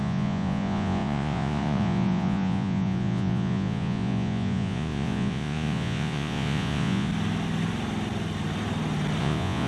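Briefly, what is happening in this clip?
Big-engined mud-bog trucks driving through deep mud, engines running hard with the pitch rising and falling as the throttle is worked.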